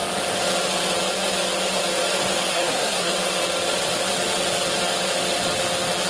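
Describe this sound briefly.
Remote-controlled helicopter's motors and rotors running steadily, heard from the aircraft itself: a constant hum with a few held tones over a hiss.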